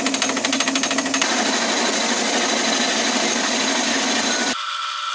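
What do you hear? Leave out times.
Homemade belt-driven Gingery metal lathe turning a metal spindle with a high-speed-steel tool.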